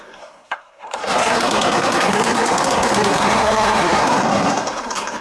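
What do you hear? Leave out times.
A 3.5 hp flathead Briggs & Stratton single-cylinder engine is cranked by a pull on its recoil starter.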